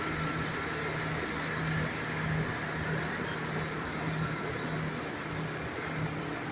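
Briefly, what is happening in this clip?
Machinery of a breakfast-cereal extrusion production line running steadily: electric motors, a rotating drum and a conveyor giving a continuous mechanical noise with a low hum and a few thin high whines.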